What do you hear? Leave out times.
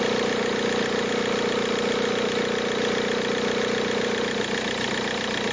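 VW Golf MK4 TDI diesel engine idling steadily, with the worn auxiliary belt tensioner pulley vibrating hard and its bearings adding a loud, steady mechanical noise. This is the sign of a failing accessory belt tensioner with worn bearings.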